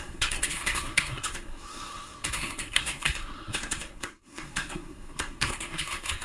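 Typing on a computer keyboard: quick runs of key clicks, with a short pause about two-thirds of the way through.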